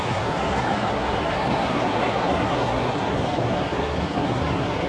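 Steady city traffic noise: an even hiss with no distinct sounds standing out.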